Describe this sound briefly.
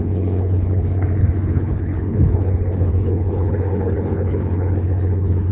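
A steady low drone, like a distant engine, fills the sound.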